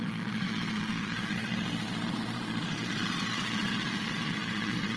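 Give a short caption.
Tractor engine running steadily while driving a straw chopper machine that cuts wheat stubble and blows the chopped straw into a trolley: a continuous mechanical drone with a dense hiss over it.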